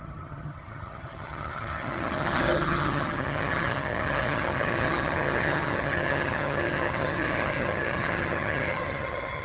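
Amtrak passenger train of stainless-steel Amfleet coaches passing at speed alongside the platform. Its rushing noise builds to a peak about two and a half seconds in, holds steady with a high tone over it as the cars go by, and fades as the train pulls away near the end.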